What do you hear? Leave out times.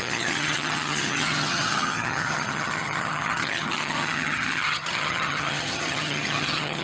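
Motocross dirt bikes racing, engines revving up and dropping back as the riders accelerate and ease off. The engine note swells and fades several times as bikes pass.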